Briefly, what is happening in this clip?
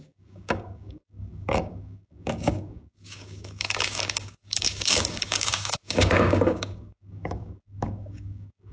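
Close-miked plastic and foil wrappers of chocolate bars and wafer cones being torn open and crinkled, in a string of rustling bursts with a few short sharp snaps between them.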